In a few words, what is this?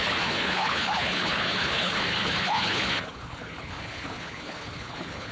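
ambient noise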